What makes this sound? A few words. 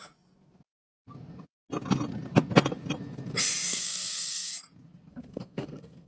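laser welder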